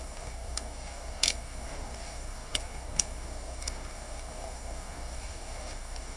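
Scattered light clicks and taps of a steel watch case and bracelet against the plastic posts and metal parts of a watch case holder as the watch is pressed into place. There are about half a dozen, the sharpest about a second in, over a faint steady hum.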